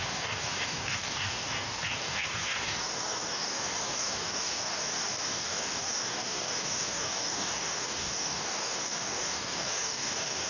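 A French bulldog panting fast, about three breaths a second, stopping about three seconds in. Under it runs the steady rush of a mountain stream with a high, even insect drone.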